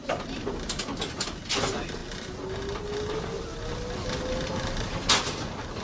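Solingen trolleybus under way, heard from the cab: a low running rumble with the electric motor's whine rising slowly in pitch as it gathers speed, and several sharp clicks.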